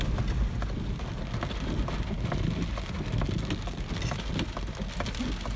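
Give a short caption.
Rain on a moving car heard from inside the cabin, mixed with a low road and engine rumble.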